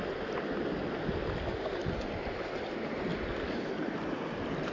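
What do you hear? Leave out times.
Small stream's water rushing steadily, with wind rumbling on the microphone in gusts.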